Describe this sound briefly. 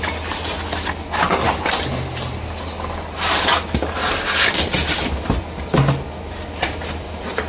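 Hand handling of packaging as a small accessory is unpacked: scattered clicks, knocks and rustles, over a steady low hum.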